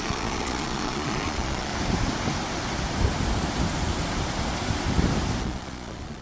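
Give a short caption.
Muddy floodwater rushing over rocks in a steady roar.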